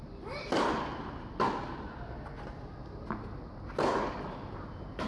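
Tennis balls being struck by rackets in a rally: two loud, sharp racket hits about three seconds apart, each ringing on in the echo of an indoor tennis hall, with fainter hits and bounces between them.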